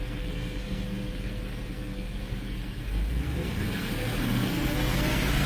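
2006 Porsche Cayenne's 4.5-litre V8 idling steadily, then revved from about three seconds in, its note rising in pitch and getting louder.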